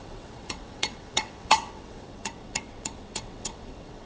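Blacksmith's hand hammer striking a red-hot 5/16-inch round-bar staple over the anvil horn to bend it around. Nine quick blows come in two runs of about three a second with a short pause between; the fourth is the loudest and rings briefly.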